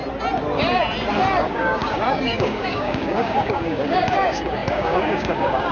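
Several voices talking over one another at once: basketball players and onlookers on an outdoor court chattering during a stoppage, with a steady low rumble underneath.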